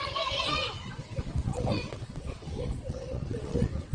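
Children's voices at play, a high-pitched call in the first second followed by shorter shouts and chatter.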